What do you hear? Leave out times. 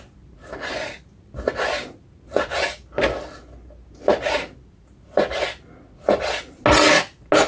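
Kitchen knife cutting pork loin into cubes on a plastic cutting board: irregular short strokes of the blade tapping the board, a few louder than the rest.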